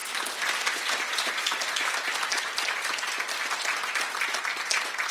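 Audience applauding: many hands clapping in a dense, steady round.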